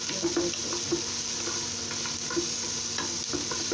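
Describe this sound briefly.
Chopped onions sizzling as they fry in oil in a non-stick pot, with a steady hiss. A wooden spatula stirs them, scraping and tapping against the pan in short, irregular clicks.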